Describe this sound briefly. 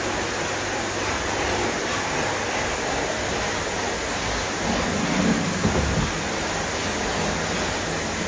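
Vacuum cleaner running steadily as its floor head is pushed over a laminate floor.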